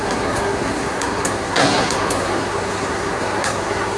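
Arc welding overhead on a steel frame: scattered sharp crackling ticks over a steady low machinery hum, with one loud sharp metal knock about one and a half seconds in and a smaller click near the end.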